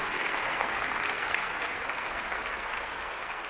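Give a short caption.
Audience applauding.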